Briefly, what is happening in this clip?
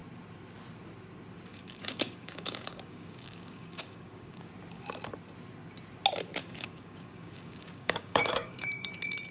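Glass stirring rods clinking against the walls of glass beakers as a solution is stirred.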